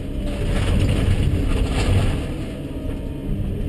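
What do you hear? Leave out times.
Volvo 140BL excavator's diesel engine and hydraulics working hard, heard from inside the cab, while the wooden barn's timbers and sheet-metal roof crack and crunch under the bucket.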